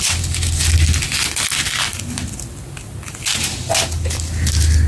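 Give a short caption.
Small plastic zip-lock bags of acrylic diamond-painting drills rustling and crinkling faintly as they are handled and set down, with scattered light clicks and taps.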